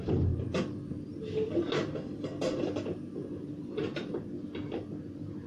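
Irregular knocks and clicks, about eight in all, the loudest about half a second and one and a half seconds in, over a steady low hum.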